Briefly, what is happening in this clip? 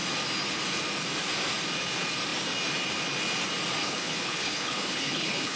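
Westinghouse jet engine mounted in a school bus, running loud and steady: a rushing noise with several high whining tones.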